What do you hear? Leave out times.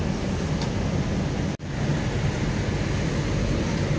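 Steady background noise of a garment factory floor: a continuous low rumble and hiss, with a few faint clicks.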